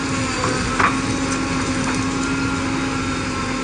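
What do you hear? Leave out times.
JCB 3DX backhoe loader's four-cylinder diesel engine running steadily under hydraulic load while digging and swinging soil, its pitch dipping briefly now and then. A few sharp clunks stand out.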